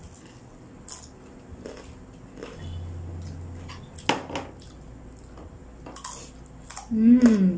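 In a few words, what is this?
eating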